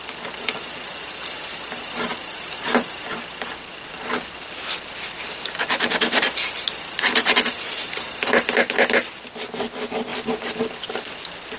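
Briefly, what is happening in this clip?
Black Prismacolor pencil scratching and rubbing across painted paper in short shading strokes.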